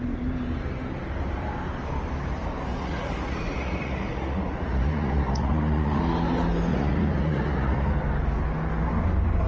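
City street traffic: cars and other vehicles driving past in a steady wash of engine and tyre noise, with an engine hum coming in about halfway and getting louder near the end.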